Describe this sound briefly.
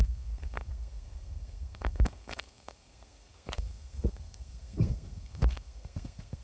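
Footsteps of a person walking over leaf litter, twigs and moss on a forest floor.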